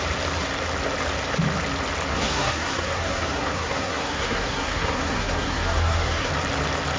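Papaya pieces braising in sauce in a wok, the liquid simmering with a steady bubbling. A soft knock about one and a half seconds in.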